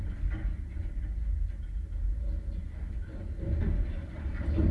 Chania 731 00, Crete, metallic fence
metallic fence in a vineyard. contact microphones
7 May 2019, 14:30